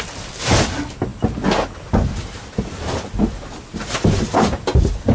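Boxes being handled and carried: scattered knocks, thumps and footsteps with some rustling, the loudest thump about four and a half seconds in.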